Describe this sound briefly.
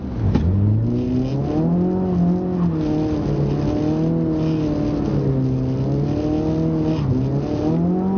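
Car engine driven hard through a run of bends, its revs rising and falling over and over.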